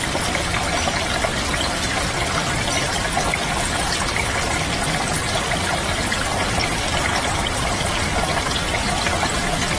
Lone Wolf Trail, Ballwin, Missouri, USA - Lone Wolf Stream
Stream cascading down hill across Lone Wolf Trail in Castlewood State Park.
Missouri, United States, 13 April 2021, 19:35